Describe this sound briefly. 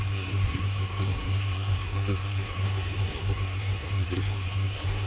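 Steady low hum with a faint thin high tone, and a few light clicks as a USB power meter and its charging cable are handled.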